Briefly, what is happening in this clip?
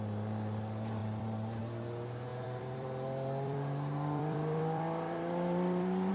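Nissan Skyline R34's straight-piped RB26 twin-turbo straight-six, heard from inside the cabin.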